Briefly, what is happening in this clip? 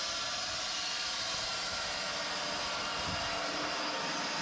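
A Stihl chainsaw engine running at a steady pitch.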